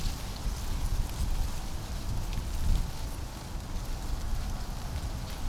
lotus pond, ueno, tokyo - winds through lotus leaves